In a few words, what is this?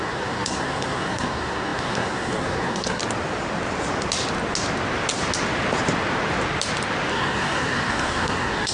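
crow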